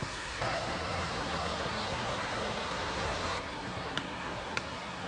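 Steady rush of water from a gorge stream and its waterfalls. It gets louder and brighter from about half a second in for about three seconds, then drops back.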